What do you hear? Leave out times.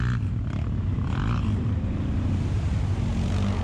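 ATV engine running steadily.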